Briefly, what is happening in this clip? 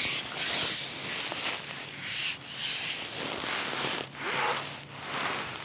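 Rubbing and rustling close to the microphone, coming in uneven swells.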